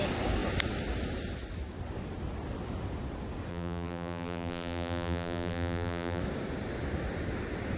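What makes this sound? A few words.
surf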